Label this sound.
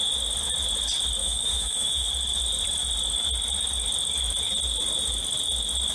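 high-pitched tone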